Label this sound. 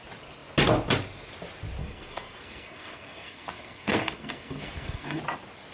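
water bottle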